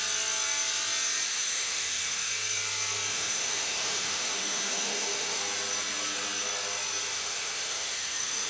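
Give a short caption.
Align T-Rex 250 electric RC helicopter in a Mi-24 Hind scale fuselage flying and hovering, with a steady high whine from its motor and gears over the rotor's buzz.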